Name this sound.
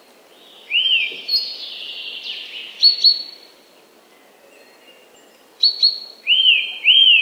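bird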